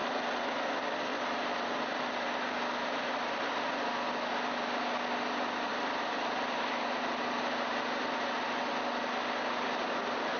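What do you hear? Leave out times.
Oil-free rotary piston compressor running with a steady hum over a loud rushing noise.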